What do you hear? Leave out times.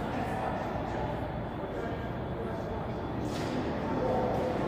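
Curlers' voices talking indistinctly across an echoing curling rink.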